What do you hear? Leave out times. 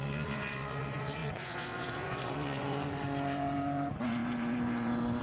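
Porsche 911 GT3 race car's flat-six engine accelerating hard, rising in pitch through the gears.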